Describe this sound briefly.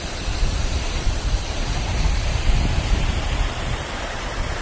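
Small waterfall and rocky stream: water splashing and rushing over boulders in a steady, even hiss.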